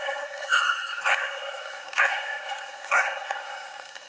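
Young Piccolo Lepraiolo hounds barking, a sharp high bark about once a second, five in all, one of them drawn out briefly into a held note.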